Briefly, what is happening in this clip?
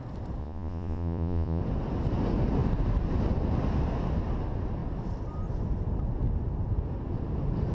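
Wind noise: airflow buffeting the microphone of a camera carried by a paraglider pilot in flight. It is loud and steady, mostly low, and swells and eases a little.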